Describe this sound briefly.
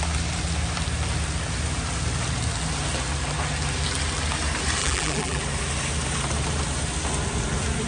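Chevrolet Suburban's engine idling steadily just after being started.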